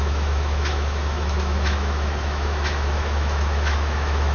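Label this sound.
ticking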